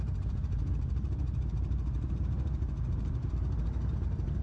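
Can-Am ATV engine idling steadily, a low running sound with no revving.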